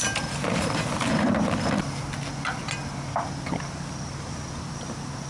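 Fabric rustling and sharp clicks as red cowl plugs are pushed into a light aircraft's engine inlets, loudest about a second in. After that it is quieter, with faint steady cricket chirping and a few isolated clicks.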